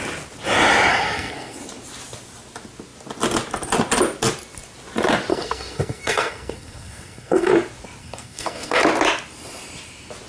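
A brief rustle about a second in, then an irregular run of clicks and knocks from hand work on a motorcycle around its fuel tank, with small metal and plastic parts being handled. The loudest knocks come near the end.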